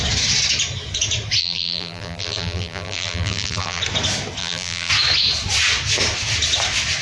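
Indian ringneck parakeet making short, irregular soft chirps, mixed with scratchy rustling close to the microphone.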